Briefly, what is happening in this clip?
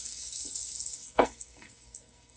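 Egg-battered eggplant frying in a cast iron skillet.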